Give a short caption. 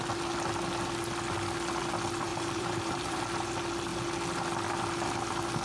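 Chicken pieces deep-frying in hot oil for karaage: a steady, dense sizzle and bubbling with scattered sharp crackles, over a steady low hum.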